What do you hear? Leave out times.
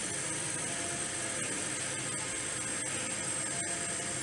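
A 50W Chinese laser cutter running, giving a steady mechanical whir with a thin high whine on top.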